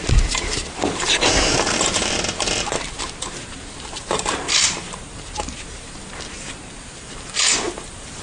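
Siberian husky nosing and licking young kittens on a wooden floor: fur rustling and small handling noises, a dull thump under half a second in, and two short hissy bursts about four and a half seconds in and near the end.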